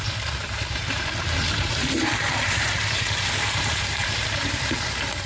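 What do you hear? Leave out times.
Stir-fried eel and ginger sizzling in a hot steel wok as a metal spatula scrapes and scoops it out.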